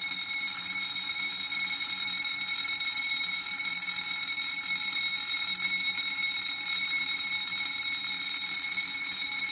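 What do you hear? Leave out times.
An apartment building's medical call bell is sounding as a continuous, steady high-pitched alarm tone.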